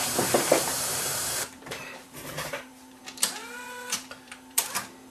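Steady white-noise hiss from an FM tuner tuned between stations, the test signal for setting tape bias, cuts off about one and a half seconds in. Then come the clicks and clunks of the Technics RS-M275X cassette deck's transport mechanism, with a faint motor hum and a brief rising whine as the tape is wound back.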